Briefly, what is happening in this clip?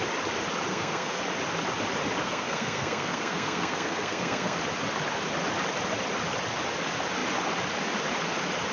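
Steady rushing of a small stream flowing over rocks.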